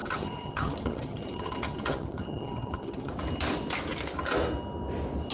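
Irregular clicks and clatters of hand tools and fasteners against the refrigerator's metal and plastic panels, about a dozen sharp clicks with the loudest a little before the end. A faint steady high tone runs underneath.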